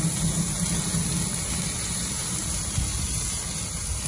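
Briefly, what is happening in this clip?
A motor vehicle driving past.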